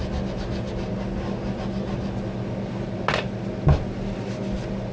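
White chalk pastel rubbed softly on paper, a faint scratching over a low steady room hum, followed by two short clicks about half a second apart a little past the middle.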